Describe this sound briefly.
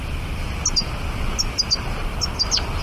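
European goldfinches calling with scattered short, high twittering notes: a caged decoy goldfinch luring wild goldfinches to a trap cage.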